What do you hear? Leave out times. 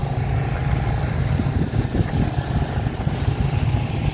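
Motor vehicle engine running nearby in street traffic.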